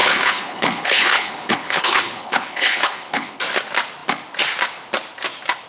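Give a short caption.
CYMA CM352 airsoft pump-action triple-shot shotgun fired over and over, the pump worked between shots, with its BBs smacking into corrugated metal sheeting.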